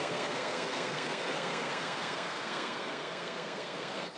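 Steady rushing noise of a model train rolling along its track, with crickets chirping faintly in a regular rhythm near the end.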